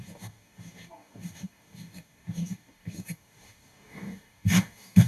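Pen nib scratching on drawing paper in short, irregular strokes as a small flower and grass are inked in, faint, with a few louder strokes near the end.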